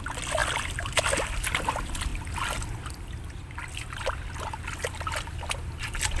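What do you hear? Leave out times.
Hands groping and splashing in shallow muddy water, with many small irregular splashes and trickles.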